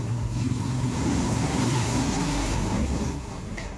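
A motor vehicle drives past, its engine and road noise swelling to a peak about two seconds in and then fading away.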